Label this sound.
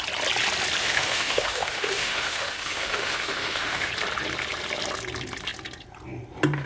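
water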